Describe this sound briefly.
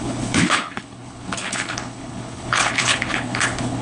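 A claw hammer knocking and prying at small figurines on metal stocking hooks, breaking them off: irregular sharp knocks and cracks, with scraping and crunching of broken pieces between the blows.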